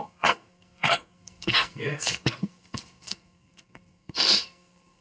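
A man coughing and puffing hard breaths through his mouth, with a long hissing breath near the end, from the burning heat of a Carolina Reaper chili chip he has just eaten.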